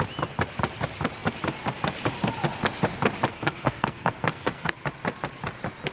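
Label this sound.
horse hooves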